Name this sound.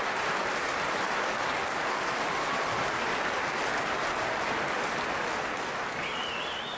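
applause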